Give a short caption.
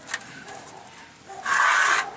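Light clicks and taps of a steel ruler being laid on painted galvanized sheet steel.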